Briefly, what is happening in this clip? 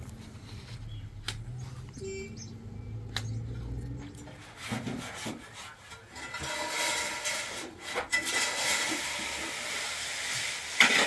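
Repeated rough scraping and rubbing strokes over a hard surface.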